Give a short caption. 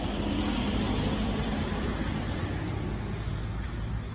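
A motor vehicle drives past on the street.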